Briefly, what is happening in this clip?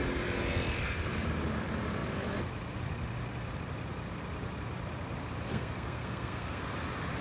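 Road traffic: car, van and lorry engines idling in a queue, with a steady low rumble.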